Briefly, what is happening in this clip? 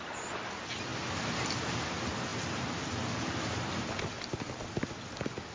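Steady rain falling.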